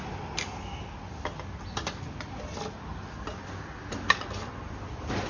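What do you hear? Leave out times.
Irregular light clicks and taps of kitchen utensils against bowls and containers during salad preparation.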